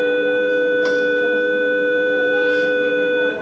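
Microphone feedback through a PA system: a loud, steady whistle of several held tones at once, with faint speech beneath it, that cuts off suddenly just before the end.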